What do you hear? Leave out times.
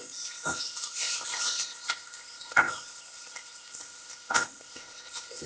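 Slotted spatula stirring and scraping a frying tadka of onions, tomatoes, chillies and curry leaves in a non-stick pan, with a few sharp knocks of the spatula against the pan over a steady high hiss of sizzling oil.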